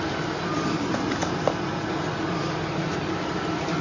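Steady low background hum, with a few faint clicks and taps about one and a half seconds in.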